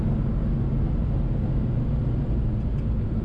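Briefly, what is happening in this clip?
Holden 308 V8 engine, fitted with a hydraulic roller cam, running steadily at cruise, heard from inside the car's cabin with road and tyre noise.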